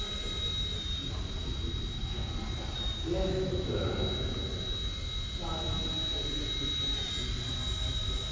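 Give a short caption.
Eachine E129 micro RC helicopter flying, its motor and rotor making a steady high-pitched whine.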